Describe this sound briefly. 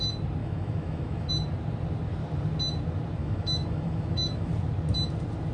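Skutt GlassMaster kiln controller keypad beeping as keys are pressed to enter a firing schedule.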